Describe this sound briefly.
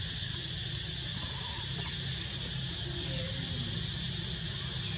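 Steady, high-pitched insect chorus in forest over a low, constant rumble.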